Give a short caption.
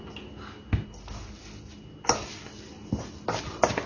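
Spatula folding and scraping a thick, stiff oatmeal cookie dough in a stainless steel mixing bowl by hand: soft squelches with irregular knocks and scrapes against the bowl.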